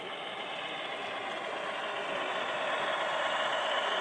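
HO scale model diesel locomotive running past with an engine-like diesel rumble, growing louder as it nears about three and a half seconds in.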